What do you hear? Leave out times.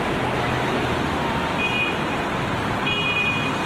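Steady traffic noise from a busy city road.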